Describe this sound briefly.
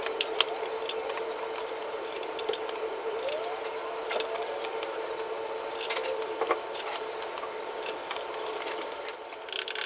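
Scattered light metallic clicks and knocks as a crankshaft and its main bearing caps are set into a Jaguar E-Type engine block, over a steady hum.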